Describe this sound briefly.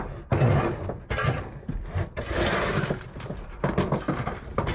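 A shovel scraping along a steel trailer bed and scooping demolition rubble, broken plaster, stone and sand.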